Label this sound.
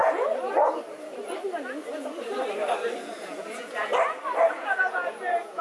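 dog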